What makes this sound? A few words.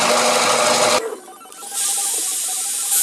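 band saw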